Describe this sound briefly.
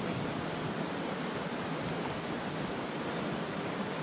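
Rocky mountain creek rushing steadily over cobbles and small cascades.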